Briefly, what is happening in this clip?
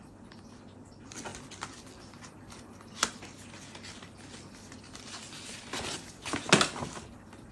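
Light, intermittent rustling and crinkling of a paper gift bag and its ribbon being handled, with scattered soft taps as a small box and a cloth pouch are taken out. A few louder rustles stand out.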